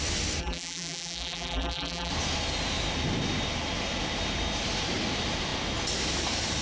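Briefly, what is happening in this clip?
Automated packaging-line machinery running.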